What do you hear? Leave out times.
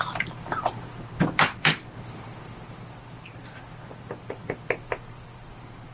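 Small metal herb grinder being handled and opened, giving a run of light clicks and taps.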